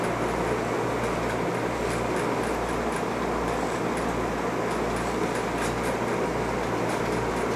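Small Fiskars scissors snipping Angora rabbit wool: faint light clicks scattered through, over a steady machine hum and rushing air noise.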